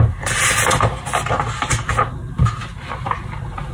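Pages of a large picture book being turned and the book handled: a faint paper rustle in the first second, then a few light taps and knocks, settling to room quiet in the second half.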